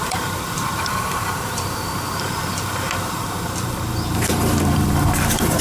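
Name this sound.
clicks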